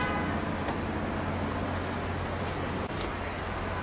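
Steady city street traffic noise with a low steady hum underneath. A brief voice sounds at the very start.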